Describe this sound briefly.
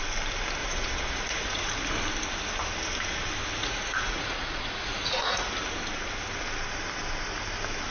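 Thin raw banana slices deep-frying in hot oil: a steady sizzle dotted with small crackles and a few louder pops.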